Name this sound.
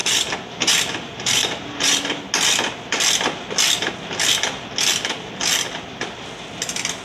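ratchet wrench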